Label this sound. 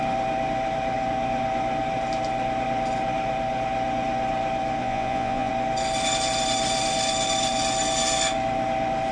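bandsaw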